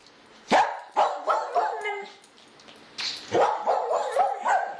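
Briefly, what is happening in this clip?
A dog barking and yipping in short calls.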